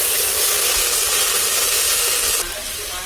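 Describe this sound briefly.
A metal spoon scraping around the bottom of a hot aluminium pot.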